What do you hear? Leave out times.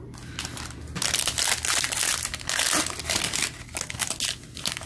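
Foil wrapper of a Bowman Chrome baseball card pack being torn open and crinkled by hand.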